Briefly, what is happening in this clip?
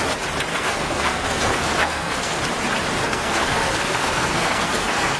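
Heavy rain pouring steadily onto a wet asphalt road and roadside plants, an even, dense hiss of drops.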